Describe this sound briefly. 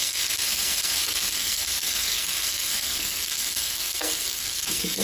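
Cooked ramen noodles sizzling on the hot plates of an open electric waffle iron.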